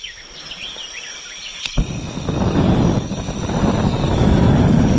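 Birds chirping at the waterside. About two seconds in, a click is followed by a loud, low rumbling noise that swells and drowns the birdsong.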